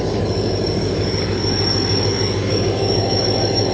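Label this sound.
diesel locomotive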